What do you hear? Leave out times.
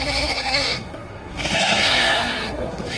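Sheep bleating over and over, one call after another with some overlapping, each bleat quavering in pitch.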